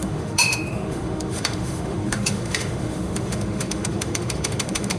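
Light clinks and taps of glassware as the unknown powder is tapped into a glass test tube, with one brighter ringing clink about half a second in and a quick run of small taps near the end, over a steady low hum.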